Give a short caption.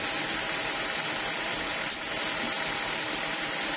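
Band sawmill running steadily with a constant machine whine. A few short knocks come and go over it.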